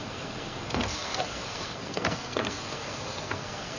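Limousine power window running as its tinted glass rises until it shuts, with a few short knocks along the way, about a second in and again twice just after two seconds.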